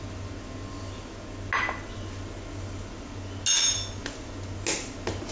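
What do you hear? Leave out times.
Kitchenware being handled on a stone countertop: a sharp knock.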